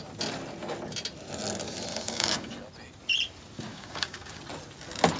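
Irregular scraping and rubbing of objects being handled, with a few knocks and one sharp knock near the end. A brief high chirp sounds about halfway through.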